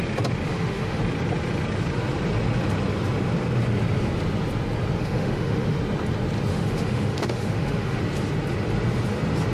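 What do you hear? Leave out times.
Steady low rumble of a car's engine and tyres heard from inside the cabin while driving slowly over bumpy roads.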